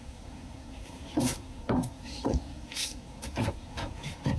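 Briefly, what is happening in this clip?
About eight small plastic clicks and taps from handling a small JB Weld adhesive tube.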